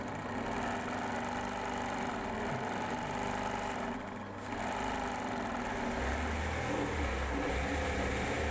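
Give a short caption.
Electric sewing machine running steadily, stitching free-motion embroidery on fabric held in a hoop.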